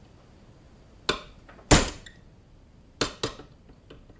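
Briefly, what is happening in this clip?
A hammer tapping a drift punch against a 1911 pistol's rear sight to nudge it sideways in the slide's dovetail until it is centred: about six sharp metallic taps at uneven intervals, some following close on one another, each with a brief ring.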